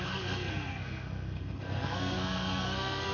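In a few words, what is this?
chainsaw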